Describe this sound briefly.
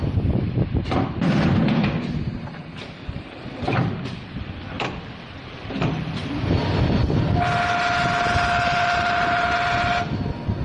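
Automatic wood handle sanding machine working in cycles.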